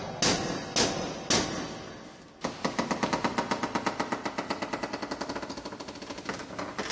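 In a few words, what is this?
door knock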